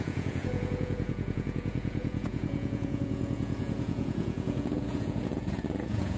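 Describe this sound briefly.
Kawasaki Z250 parallel-twin engine idling through a Leo Vince carbon slip-on exhaust, a steady rapid pulsing burble.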